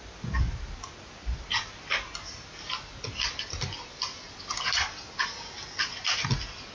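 Irregular clicking of a computer mouse and keyboard keys: about twenty short, sharp clicks at uneven intervals.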